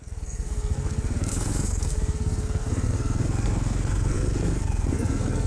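Trials motorcycle engine running at low speed while the bike picks its way down a rocky trail, fading in at the start. There is a brief hiss about a second in.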